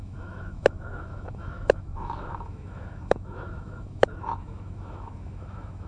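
A steady low hum with a faint pulsing tone, broken by four sharp clicks about a second apart and a weaker fifth click near the end.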